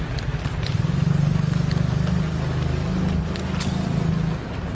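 A motor vehicle's engine running in street traffic: a steady low hum that eases off about four and a half seconds in.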